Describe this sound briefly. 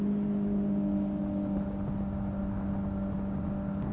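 Jet boat's outboard motor running steadily underway: a constant engine drone that only swells a little now and then, with wind buffeting the microphone.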